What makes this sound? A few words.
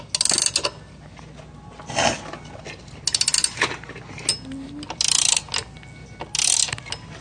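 ratchet wrench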